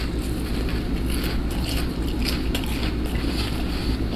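A person chewing a mouthful of battered fried seafood with mouth closed, with faint scattered crunches.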